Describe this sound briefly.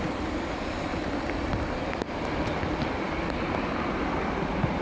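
Jet airliner's engines at takeoff thrust during its takeoff roll on a wet runway, a steady rush of engine noise heard from beside the airfield, with a few sharp clicks on top.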